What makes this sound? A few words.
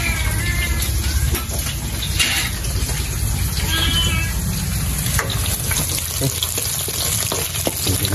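frying food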